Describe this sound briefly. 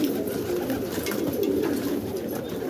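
Many domestic pigeons cooing at once, a continuous overlapping chorus of low coos with scattered light clicks.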